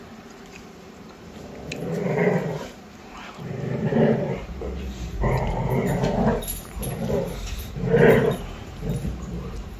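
Two beagles play-fighting, growling in repeated bouts of about a second each from about one and a half seconds in.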